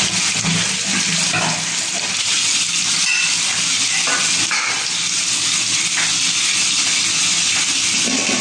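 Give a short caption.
Flour-coated tofu balls deep-frying in hot oil in a wok, a steady sizzle throughout, with a metal spatula now and then scraping and knocking against the pan as the balls are turned.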